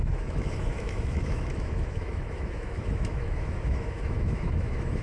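Steady wind rumble on the microphone and road noise from a bicycle being ridden along a road.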